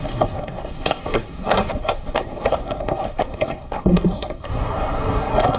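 Small metallic clicks and ticks of a nut driver turning the mounting nut of an old filter capacitor on a tube amp chassis, with a sharper click about one and a half seconds in and a knock about four seconds in. A rustling scrape near the end.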